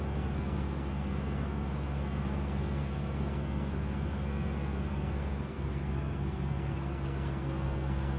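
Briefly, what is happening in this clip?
Mahindra 4540 tractor's diesel engine running steadily under load as it drives a three-point-hitch post hole auger through the PTO, the bit boring into the ground.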